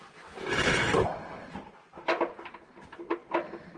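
Gloved hand putting the drain plug back into the oil pan of an Isuzu 3LD1 diesel by hand: a brief rubbing scrape about a second in, then a run of light, irregular metallic clicks and taps as the plug is worked into its threads.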